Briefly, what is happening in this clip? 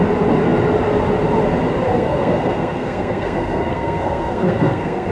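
Shin-Keisei electric commuter train running on its rails, heard from inside the front car.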